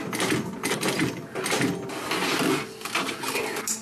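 Industrial sewing machine stitching a leather tab onto coated canvas, running in short start-stop bursts.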